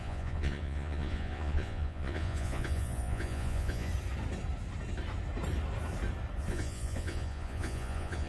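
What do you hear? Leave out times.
Covered hopper cars of a freight train rolling past at close range: a steady low rumble of steel wheels on rail with a continuous run of clicks as the wheels pass over rail joints.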